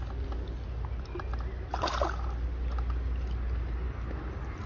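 A small hooked fish splashing at the lake surface as it is drawn over a landing net and lifted, with water sloshing around the net and a louder splash about two seconds in. A low steady rumble runs underneath.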